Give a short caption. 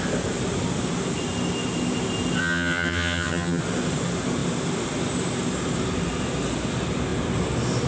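A 4th-generation LRT-1 light rail train pulling out of a station platform: a steady rolling rumble and hum.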